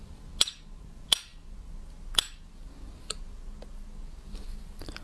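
Metal spoon clinking against a glass mug as it stirs: a handful of sharp, ringing clinks, roughly a second apart.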